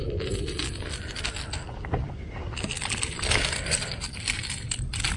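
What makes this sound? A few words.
fishing tackle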